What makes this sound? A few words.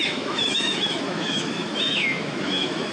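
bird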